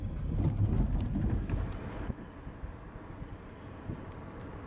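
Low rumble of a car on the move, heard from inside the cabin, loudest in the first two seconds and then steadier and quieter. A few sharp clicks and knocks from the camera being handled come early in the rumble.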